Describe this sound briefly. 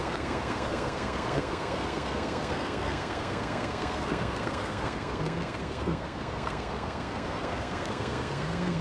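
Mountain stream water rushing in a steady, even wash.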